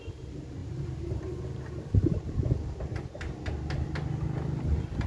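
A low engine hum, growing a little louder in the second half, with a few light knocks.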